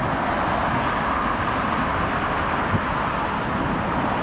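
Steady road traffic noise, with cars driving past, and one short low bump about three seconds in.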